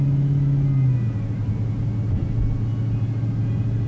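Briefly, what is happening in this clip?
Car engine and road rumble heard from inside a moving car.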